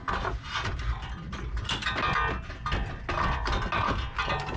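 Honda J35 front catalytic converter being wiggled up off its bottom-flange studs: irregular metallic scraping, rubbing and small knocks as it shifts against the studs and surrounding parts.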